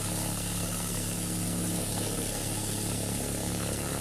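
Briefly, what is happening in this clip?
A loudspeaker playing a steady, low-pitched hum with overtones at a slightly raised amplitude. It shakes a potato-starch non-Newtonian suspension lying on a plastic sheet over the cone.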